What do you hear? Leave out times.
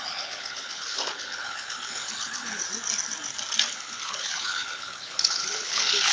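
Battery-powered light-up toy car running along a flexible ridged plastic track, its small motor and wheels making a rattling buzz with scattered clicks that grows louder and quieter as the car moves.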